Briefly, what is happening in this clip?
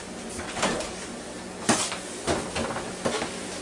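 Scattered, irregular clinks and knocks of kitchenware being handled on a counter.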